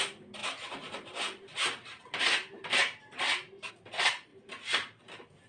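Rhythmic scraping strokes on a hard surface, about one every two-thirds of a second, from cleaning out a pigeon loft; they stop about five seconds in.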